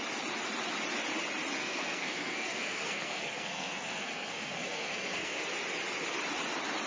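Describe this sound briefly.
Steady rush of a rocky creek tumbling over small rapids and cascades below a waterfall.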